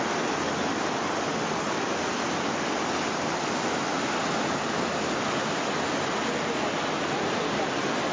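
Shallow water rushing steadily over sloping stone paving in a plaza water feature.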